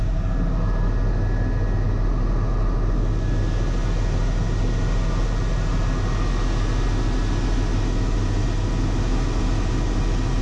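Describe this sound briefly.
Helicopter engine and rotor noise heard from inside the cabin in flight: a loud, steady drone with a faint steady whine above it.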